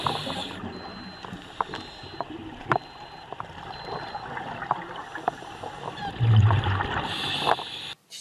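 Underwater sound of a scuba diver breathing through a regulator: hissing and gurgling bubbles, with scattered sharp clicks and a louder low rumble of bubbles about two-thirds of the way through. It cuts off suddenly near the end.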